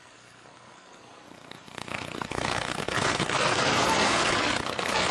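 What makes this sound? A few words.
radio static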